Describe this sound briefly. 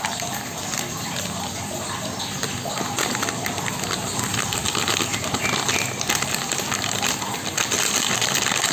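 Crinkling of a small plastic sachet being handled, opened and shaken out to pour powder into a bowl of liquid.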